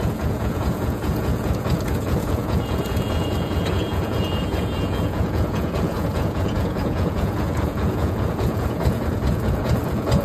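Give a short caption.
Hindustan sugarcane juice crushing machine running steadily as cane is fed through its geared rollers. It makes a continuous low mechanical drone.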